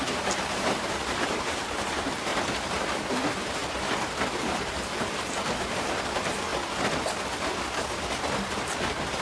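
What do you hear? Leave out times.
Steady rain falling, an even hiss with a few faint clicks scattered through it.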